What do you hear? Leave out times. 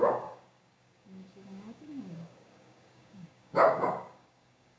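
A small puppy barking.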